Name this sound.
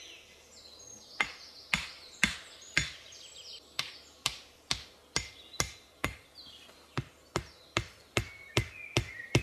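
hatchet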